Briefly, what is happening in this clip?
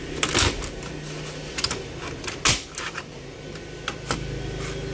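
Plastic snap clips of a Dell Inspiron N5050's palmrest clicking loose as the panel is pried off by hand: a handful of sharp, separate clicks.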